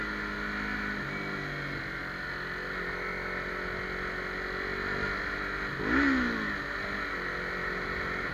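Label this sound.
motorcycle engine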